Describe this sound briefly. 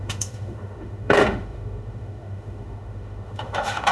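A single sharp click.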